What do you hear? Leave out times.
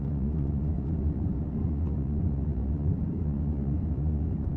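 Steady low roar of an airliner's jet engines and rushing air, heard inside the passenger cabin during the climb after takeoff.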